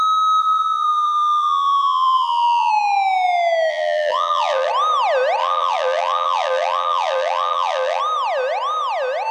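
Emergency-vehicle siren, faint: a slow wail rising and falling, which switches about four seconds in to a fast yelp for about five seconds, then goes back to the wail near the end.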